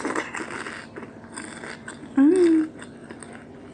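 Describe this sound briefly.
A person biting and chewing fried pempek close to the microphone.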